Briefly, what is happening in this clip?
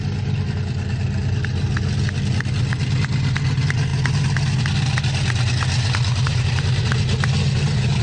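Bigfoot monster truck engine running steadily at low revs, growing louder as the truck drives up close.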